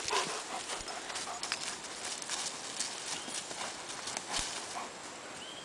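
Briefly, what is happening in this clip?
Footsteps crunching on dry leaf litter and twigs of a forest trail.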